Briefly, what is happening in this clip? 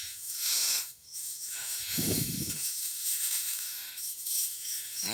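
Dry rice straw and stubble rustling as hands and body push through it, with a couple of louder low rustles.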